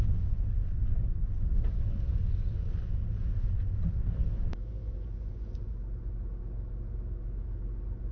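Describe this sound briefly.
A car driving.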